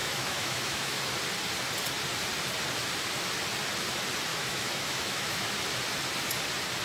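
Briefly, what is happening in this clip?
Heavy rain drumming steadily on a corrugated zinc (seng) roof, an even, constant hiss. A few faint clicks stand out now and then.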